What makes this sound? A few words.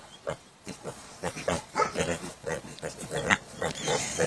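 pig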